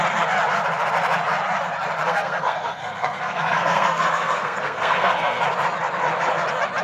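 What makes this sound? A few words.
goose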